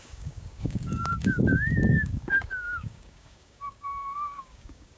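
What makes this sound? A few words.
whistling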